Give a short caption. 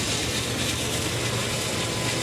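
Norfolk Southern diesel locomotives passing.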